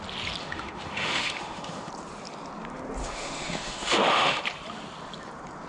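Lake water lapping and sloshing close to the microphone at the waterline, with one sharp, louder splash about four seconds in.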